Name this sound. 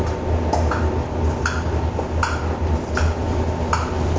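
spoon and bowl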